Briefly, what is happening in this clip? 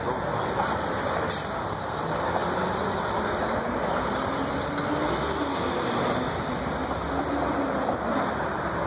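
City street traffic: cars driving past close by, a steady rush of road noise.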